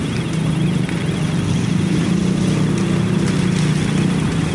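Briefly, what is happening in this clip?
Heavy box-girder transporter and launcher machinery with its engine running steadily: a low drone whose pitch wavers a little.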